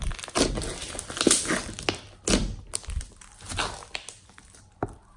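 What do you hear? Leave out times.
Slime being squished, stretched and pressed by hand, giving irregular sticky clicks and crackly pops.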